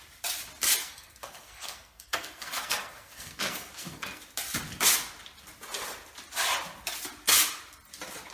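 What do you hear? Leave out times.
Steel filling knife scraped across a plaster wall in repeated strokes, spreading filler over flaking paint.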